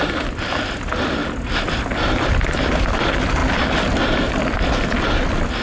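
Mountain bike rolling over a dirt trail: steady tyre noise with scattered clicks and rattles from the bike over bumps.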